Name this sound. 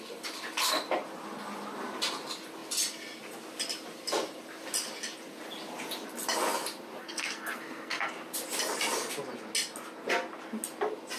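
cutlery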